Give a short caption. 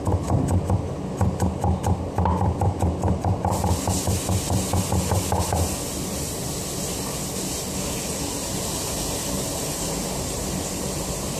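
A kitchen knife chopping on a cutting board.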